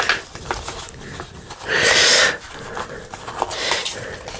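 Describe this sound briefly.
Soft handling of a cassette's fold-out paper insert as it is unfolded.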